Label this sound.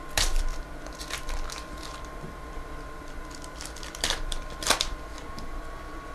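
card pack wrapper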